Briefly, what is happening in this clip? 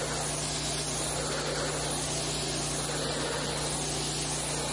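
Pressure washer running steadily, its water jet hissing against a concrete step.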